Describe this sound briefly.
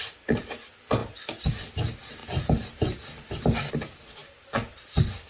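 Wooden rolling pin rolling out dough on a floured wooden board: a run of irregular knocks and rumbles as the pin is pushed back and forth.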